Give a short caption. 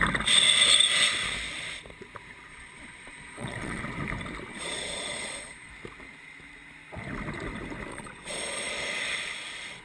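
Scuba diver breathing through a regulator underwater.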